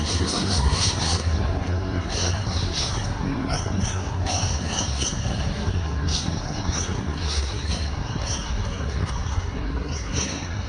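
Small birds chirping: short, high chirps repeated in quick clusters, over a steady low rumble.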